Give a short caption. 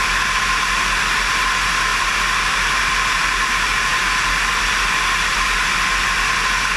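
Steady, loud rush of wind over a camera mounted outside on the wing of a Diamond DV20 Katana light aircraft in cruise flight. A constant high tone runs through it, with no change in pitch or level.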